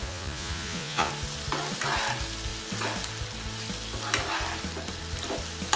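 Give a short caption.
A spatula stirring and scraping a thick, sizzling onion-tomato masala with boiled eggs around a metal pan as it is sautéed.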